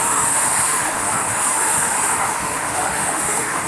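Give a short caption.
Steady rush of white water tumbling over a waterfall cascade and along a fast stream, an even hiss with no breaks.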